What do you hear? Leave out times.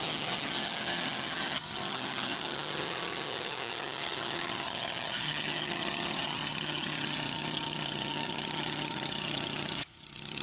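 Engine of a Leshy 2x2 two-wheel-drive motorcycle running and revving up and down as the bike works through deep mud. The sound cuts off abruptly a few times.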